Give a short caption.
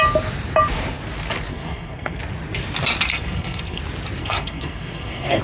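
Metal frying pan and spoon scraping and knocking against a metal mixing bowl while fried onions are tipped onto mashed potato.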